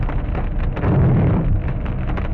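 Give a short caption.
Hail drumming on a car's roof and windscreen, a loud, dense patter of hailstones.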